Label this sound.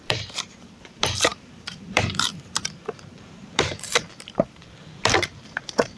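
knife chopping wood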